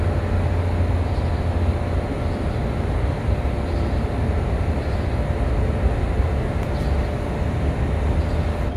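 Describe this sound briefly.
Steady low rumble of outdoor background noise, even throughout with no distinct events.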